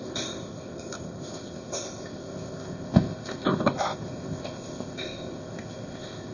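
A metal spoon clicking and scraping against a plate in scattered light knocks, the sharpest about halfway through.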